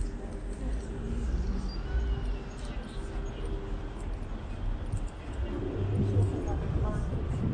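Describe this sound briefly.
Town street ambience: a car running close by with a steady low rumble.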